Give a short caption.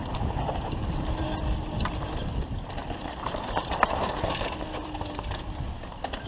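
Mountain bike ridden down a rough dirt trail: the bike's parts rattle and clatter over the bumps without letup, over a steady low rumble of tyres on dirt and wind on the microphone.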